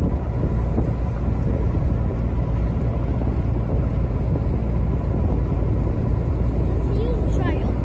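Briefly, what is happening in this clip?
A passenger boat's engine running steadily, a constant low hum under the open-air noise of the trip.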